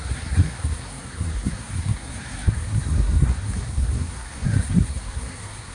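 Irregular low rumbling, coming and going in gusts: wind buffeting the microphone.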